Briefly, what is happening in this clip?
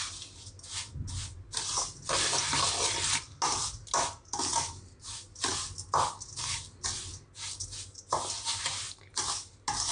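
Steel spoon stirring and scraping a coarse pickle spice mix of crushed fenugreek and mustard seeds around a stainless steel bowl.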